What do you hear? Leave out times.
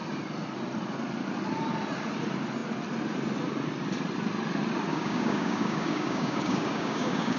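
Steady street traffic noise, the even rumble of passing cars and motorcycles, slowly growing louder.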